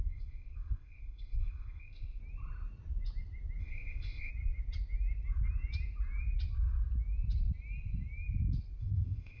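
A songbird repeating a short chirping call two or three times a second, over a steady low rumble.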